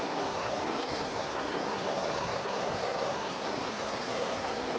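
Steady rushing of flowing water, an even hiss that holds at one level without a break.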